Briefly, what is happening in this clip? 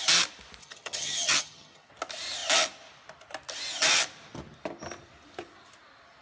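Scattered sharp metal clicks of screws and small parts on the bench.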